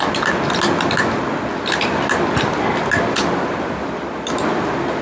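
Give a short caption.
Computer mouse and keyboard clicking in irregular quick clusters of a few clicks each, with short pauses between clusters.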